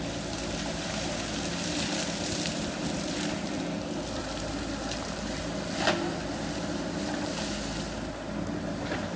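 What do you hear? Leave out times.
JCB backhoe loader's diesel engine running steadily as the backhoe arm is worked.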